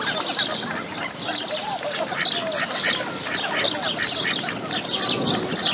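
Ducks calling, with a dense chatter of short, high bird calls over the top.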